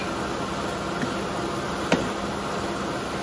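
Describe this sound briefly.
A few light, scattered clicks and knocks of a wooden spatula against a frying pan as greens are stirred, over a steady low hum.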